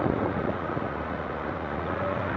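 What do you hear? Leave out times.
Vehicle engine running under way with a steady low hum and a rushing noise.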